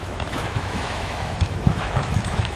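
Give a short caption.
A cutting horse's hooves thudding irregularly on soft arena dirt as it moves with a calf.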